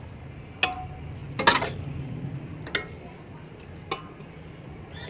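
Metal ladle clinking and knocking against a large metal cooking pot about five times, spaced a second or so apart, as chicken curry is spooned onto a layer of rice.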